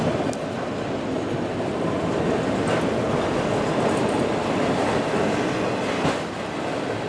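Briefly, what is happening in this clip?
Autorack freight cars of CSX train Q237 rolling past at speed: a steady rumble of steel wheels on rail, with a few sharp clicks as the wheels cross rail joints.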